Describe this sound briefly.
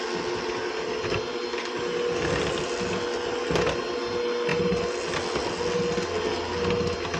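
Handheld electric mixer running steadily on low speed, its beaters churning cake batter in a bowl.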